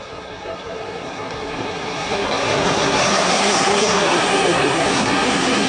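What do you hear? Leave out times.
Freight train of tank wagons approaching and passing close by.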